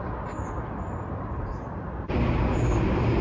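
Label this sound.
outdoor ambience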